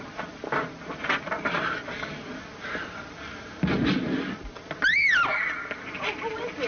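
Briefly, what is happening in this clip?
Film soundtrack of a commotion.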